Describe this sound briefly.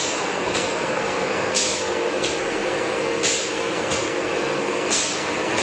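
Pneumatic dough ball cutting machine cycling.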